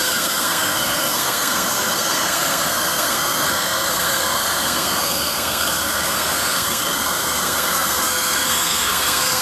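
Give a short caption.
Vacuum cleaner running steadily, sucking gunk out of a car body's rain-well drain holes through a narrow hose nozzle. A constant hum runs under the suction noise, and high whistles come and go as the nozzle is moved about the holes.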